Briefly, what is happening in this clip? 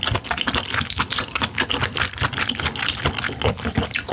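Close-miked chewing of a mouthful of steamed giant oyster in pink cream sauce: a dense run of small clicks and smacks.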